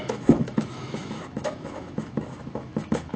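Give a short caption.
Marker pen writing on paper: a series of short, faint scratching strokes as words are written out.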